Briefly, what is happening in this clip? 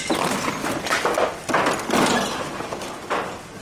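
Footsteps and rummaging on rubble and broken debris.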